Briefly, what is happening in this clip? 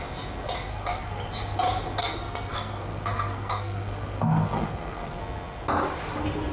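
Metal spoon clinking and scraping against a stainless-steel bowl as soaked yeast is scraped out, a string of light clinks.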